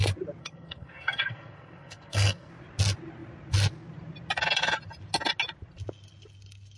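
Arc welding on a steel steering-linkage end: a series of short crackling arc strikes, about six in all, with a longer burst of crackle in the middle. A faint steady hum follows near the end.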